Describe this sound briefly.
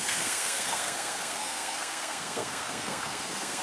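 Wind buffeting the microphone over street traffic noise.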